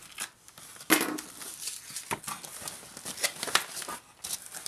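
A cardboard box packed with foam packing peanuts being cut and opened by hand: scissors at the tape and the flaps pulled back, an irregular run of crackles and snaps, the sharpest about half a second and a second in.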